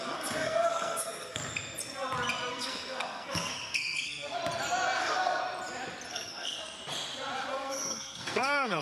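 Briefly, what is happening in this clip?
Basketball game sounds in an echoing gym: a basketball bouncing on the hardwood floor again and again, amid players' voices calling out.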